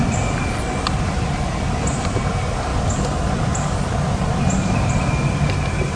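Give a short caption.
Woodland ambience with small birds calling.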